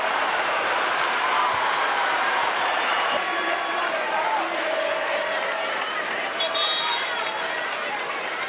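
Stadium crowd cheering and shouting as a goal is celebrated, a mass of overlapping voices that slowly dies down. A brief high steady tone sounds about six and a half seconds in.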